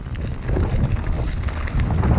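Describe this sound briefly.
Wind rumbling on an action camera's microphone as a Specialized Enduro Comp mountain bike rolls down rocky singletrack, with the rattle and clatter of tyres and bike over loose stones.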